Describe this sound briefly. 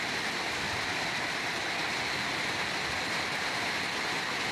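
Torrential rain pouring down at its hardest, a loud, steady, unbroken hiss of downpour.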